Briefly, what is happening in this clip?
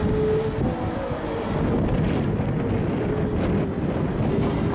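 Jungheinrich forklift running, its engine and hydraulic note stepping up and down as it lifts a car off a trailer.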